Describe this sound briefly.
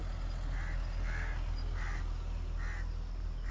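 Steady low rumble of slow-moving vehicles on a road.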